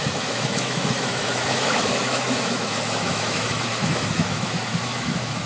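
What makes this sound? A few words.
car engine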